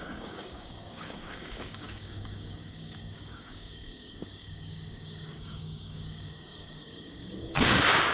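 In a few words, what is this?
shotgun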